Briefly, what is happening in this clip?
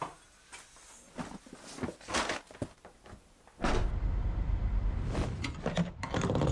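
A run of knocks and clunks.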